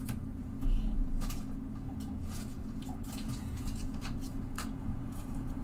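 Trading cards being handled on a table mat: faint scattered clicks and slides of cards against each other and the surface, with a dull thump about half a second in. A low steady hum runs underneath.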